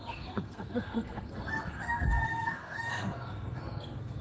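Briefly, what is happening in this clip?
Chickens clucking, with a stream of quick high falling chirps throughout.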